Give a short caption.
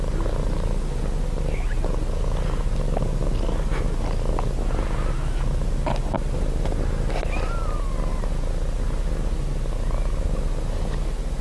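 Domestic cat purring steadily, close to the microphone.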